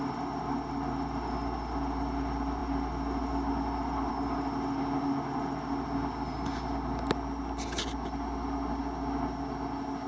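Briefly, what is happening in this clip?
Steady mechanical hum with a low rumble and a faint high whine, unchanging throughout.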